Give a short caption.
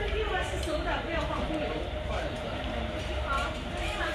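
Restaurant room noise: indistinct voices of other diners chatting over a steady low rumble and hum.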